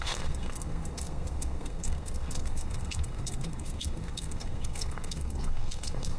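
Hiking-boot footsteps on a stony, leaf-strewn trail: irregular crunches and small clicks of stones and dry leaves underfoot, over a steady low rumble.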